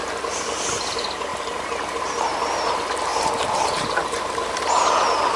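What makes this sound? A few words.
birds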